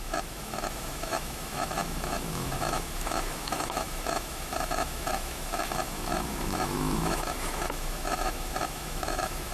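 Flat-faced long-haired cat snoring in its sleep, a low rasping breath about every four seconds. A fast, steady ticking runs underneath.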